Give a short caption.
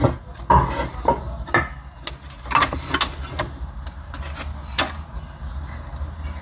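Pieces of sawn firewood offcuts knocking and clattering against one another as they are handled, in irregular sharp wooden knocks, some in quick clusters, over a faint low hum.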